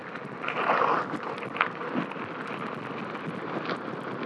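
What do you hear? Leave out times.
Gravel bike's tyres rolling fast on a dirt and gravel road, with wind rushing over the helmet-camera microphone and scattered small ticks.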